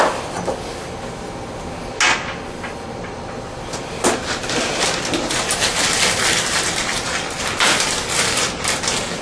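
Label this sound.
plastic bag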